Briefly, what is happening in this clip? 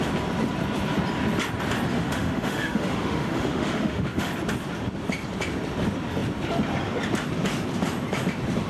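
Container freight train's flat wagons rolling past in a steady rumble, with rapid clicks of wheels over rail joints.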